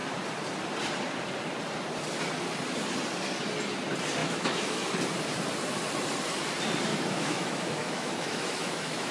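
Steady, even machinery noise of a packaging plant around a carton palletizer, with a few faint knocks.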